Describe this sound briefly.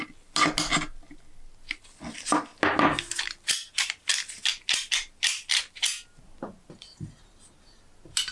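Restored antique rim lock being worked by hand: runs of sharp metallic clicks and snaps from its bolt and lever mechanism as the key is turned and the bolt thrown back and forth.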